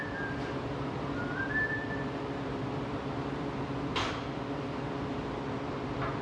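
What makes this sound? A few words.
welding arc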